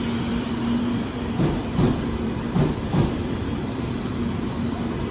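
JR West 700 series Hikari Rail Star Shinkansen train rolling past at the platform: a steady rumble and hiss of wheels on rail with paired thuds as each set of wheels passes, over a steady hum that stops about five seconds in.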